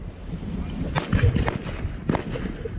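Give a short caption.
Scattered rifle fire from WWII reenactors firing blanks: about a dozen sharp cracks at uneven spacing, some in quick pairs, over wind rumbling on the microphone.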